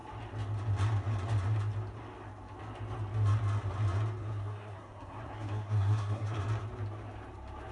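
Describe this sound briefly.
Domestic cat purring right at the microphone.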